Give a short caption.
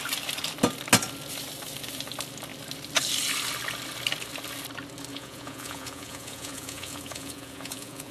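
Egg frying in a nonstick frying pan, a steady sizzle and crackle, with scattered clicks and scrapes of utensils against the cookware.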